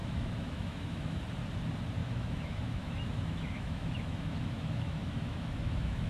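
Wind rumbling steadily on the microphone, with a few faint short high chirps in the middle and near the end.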